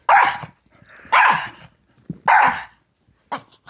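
A small dog barking three times, about a second apart, loud.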